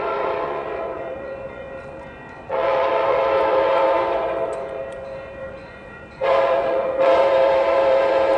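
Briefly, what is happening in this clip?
Approaching passenger train's horn sounding six blasts, most of them long and one short, as a crossing warning.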